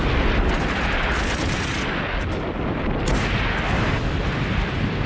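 Battle sounds of artillery shell explosions and gunfire: a continuous heavy rumble, loudest at the start, with several sharp cracks through it.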